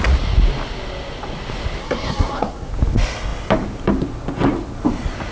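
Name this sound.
voices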